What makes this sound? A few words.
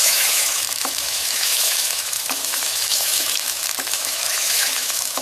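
frying meat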